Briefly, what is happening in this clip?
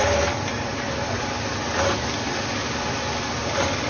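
A long utensil knocking and scraping against a large stainless-steel stockpot as the pot is stirred, giving a few sharp clanks scattered over a steady background hum.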